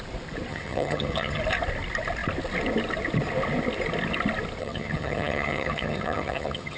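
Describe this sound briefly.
Muffled underwater noise heard through a submerged camera: water moving around it.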